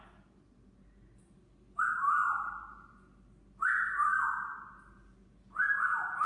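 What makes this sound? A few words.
parrot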